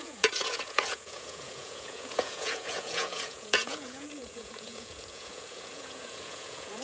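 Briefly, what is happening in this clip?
A spoon stirring food that is frying in a pot.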